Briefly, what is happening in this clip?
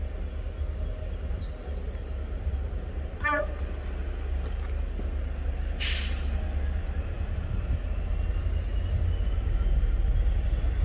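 A Class 69 diesel-electric locomotive approaches through a tunnel, a low rumble building steadily louder.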